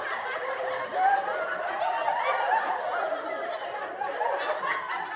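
Several voices giggling and laughing together, overlapping throughout.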